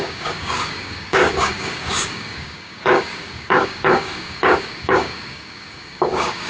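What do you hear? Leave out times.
Chalk drawing on a blackboard: a run of short, sharp strokes and taps.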